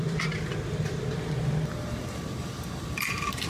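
Aluminium beer cans clinking and knocking as a four-pack is handled and set down on a shop counter: a single click near the start, then a quick cluster of sharp metallic clinks a little over three seconds in, over a low hum that stops about two seconds in.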